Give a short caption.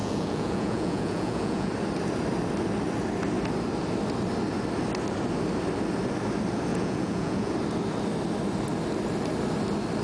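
Steady in-cabin noise of a Boeing 737-300 on final approach: its CFM56 jet engines and the rush of air past the fuselage, heard from a seat over the wing.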